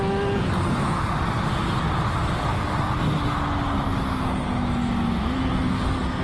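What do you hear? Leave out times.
2018 Kawasaki ZX-6R's inline-four engine running at speed on a racetrack, heard from onboard under a heavy rush of wind.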